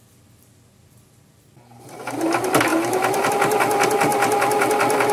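A Singer Esteem II electric sewing machine starts about one and a half seconds in, quickly comes up to speed, then stitches steadily through linen with a fast, even run of needle strokes over its motor hum.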